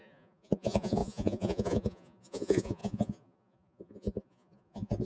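Typing on a computer keyboard: rapid key clicks in a few short runs with pauses between them.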